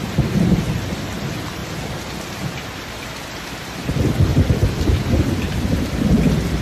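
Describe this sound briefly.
Steady rain with four low rolls of thunder.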